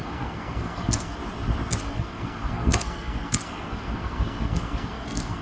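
Computer keyboard keys being typed one at a time: about seven sharp clicks at uneven spacing over a steady low background hum.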